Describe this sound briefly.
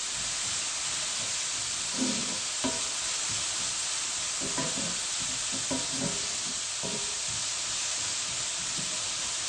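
Diced onion, celery and bell pepper sizzling in hot oil and fat in a cast iron skillet, a steady hiss.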